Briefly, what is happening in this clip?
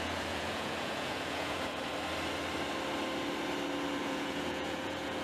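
Caterpillar 3054C four-cylinder turbo diesel engine of a Bandit 1090XP wood chipper running steadily.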